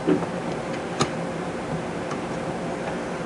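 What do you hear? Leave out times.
A handful of light clicks and taps from an epoxy brush and small tools being handled at a workbench, spread out.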